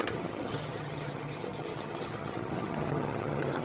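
Allen & Ginter baseball cards sliding and rubbing against each other as a stack is flipped through by hand. There is a faint click about three seconds in.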